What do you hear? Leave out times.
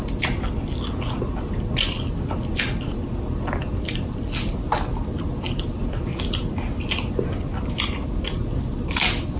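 Close-miked chewing and crunching of a hard Nacho Cheese Doritos Locos taco shell: a string of short crisp crunches.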